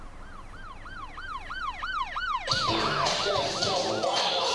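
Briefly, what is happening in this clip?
Night city ambience: a steady traffic rumble.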